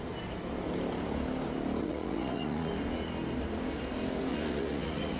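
Motor traffic: a vehicle's engine rumble growing louder about half a second in and staying up.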